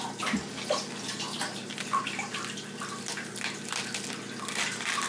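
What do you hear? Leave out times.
Outer layers of a Moso bamboo shoot being peeled off its heart by hand: a scattering of small crisp cracks and tearing sounds.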